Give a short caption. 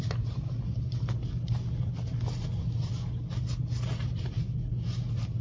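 Fabric of a small zippered pouch rustling and scratching in the hands as it is turned right side out, in many short, faint rustles, over a steady low hum.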